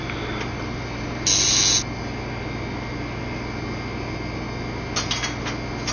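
Steady low hum with a short hiss about one and a half seconds in, then a few light metallic clicks near the end as a perforated metal flame diffuser is set down on a gas hob's pan grate.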